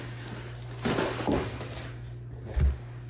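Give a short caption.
Diamond-painting kit packaging being handled: short rustles of paper and cardboard.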